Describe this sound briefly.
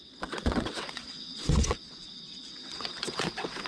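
Footsteps and rustling through forest leaf litter.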